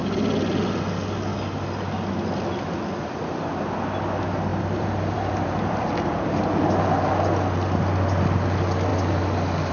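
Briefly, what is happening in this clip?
A small kids' vehicle motor running steadily at low speed, a low even hum that rises and falls a little as the ride goes on.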